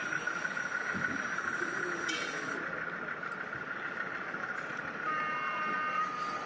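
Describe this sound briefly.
Model trains running on an exhibition layout amid hall ambience, with a steady high whine throughout.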